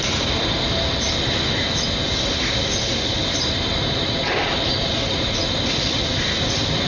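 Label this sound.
machinery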